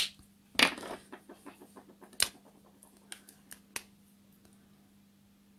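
Plastic Copic marker bodies clicking and knocking as markers are picked up and handled: a scatter of light clicks and a short rustle, dying away about four seconds in.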